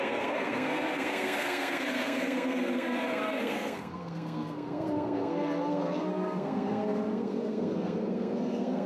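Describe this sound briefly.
Touring race cars running at racing speed, their engines revving up and down through the gears in several short shots, with the sound changing abruptly between them.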